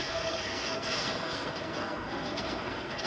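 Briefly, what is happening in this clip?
Electric locomotive hauling a passenger train into the station, the rumble of wheels on rail growing louder as it approaches.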